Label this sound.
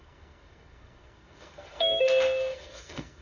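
chime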